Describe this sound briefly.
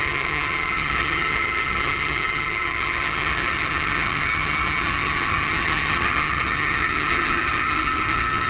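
In-car sound of a Westfield sports car at racing speed: the engine running hard at high revs, its pitch climbing slowly.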